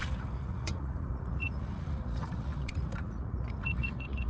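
Steady low rumble of wind buffeting the action camera's microphone on open water, with a few faint clicks and a quick run of short, high beeps near the end.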